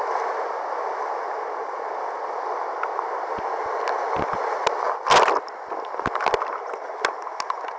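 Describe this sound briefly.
Whitewater rushing steadily as a kayak runs rapids.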